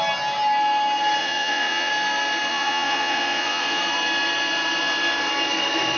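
CNC router spindle running with a steady whine while its bit cuts end-grain wood, with an even hiss from the cut.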